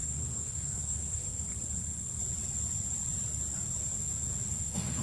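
Steady high-pitched drone of forest insects, one unbroken tone, over a low rumble.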